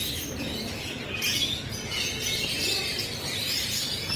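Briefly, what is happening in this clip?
Many small birds chirping and chattering together in a dense, unbroken high-pitched chorus.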